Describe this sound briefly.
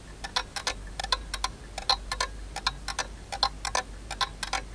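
Clock ticking with faint, even ticks over a faint low hum.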